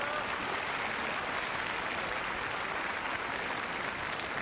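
Large arena audience applauding steadily, a dense even clapping.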